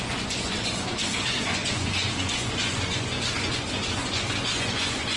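Golden retriever panting softly, with a patter of light ticks from its claws shifting on the wooden tabletop.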